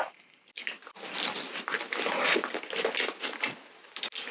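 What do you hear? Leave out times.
Close-miked mouth sounds of a person biting and chewing a soft glazed Krispy Kreme donut dipped in Nutella and yogurt: many quick wet, sticky smacks and clicks, with busier bursts of chewing after each bite.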